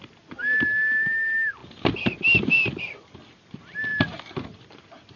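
High whistled notes: one steady note held about a second, then three short higher notes, and a brief note a little after four seconds in, with faint scattered knocks and scuffs in between.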